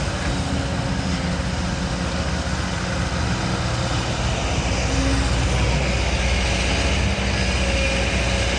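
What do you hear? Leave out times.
Heavy diesel construction machinery running steadily, the engine pitch rising and falling a little at times.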